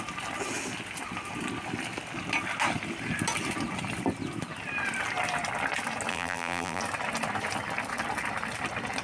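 Ash gourd curry bubbling and sizzling in a black kadai over a wood fire, with a metal ladle clinking against the pan a few times between about two and a half and four seconds in.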